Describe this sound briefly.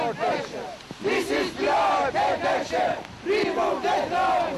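A crowd of protesters shouting slogans in unison, with fists raised. The chant comes phrase after phrase, with short breaks between the phrases.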